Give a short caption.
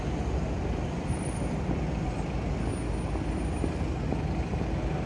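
Steady road traffic on a city street, with vehicles running past.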